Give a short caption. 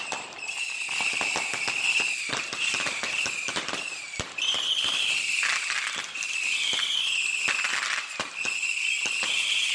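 Continuous New Year's Eve fireworks: rapid, irregular bangs and crackling from firecrackers and bursting rockets, layered over a high wavering whistle.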